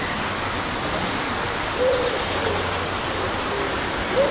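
A bird giving short, low calls, a couple of notes about two seconds in and a run of them near the end, over a steady faint background hiss. A brief high chirp from another bird comes right at the start.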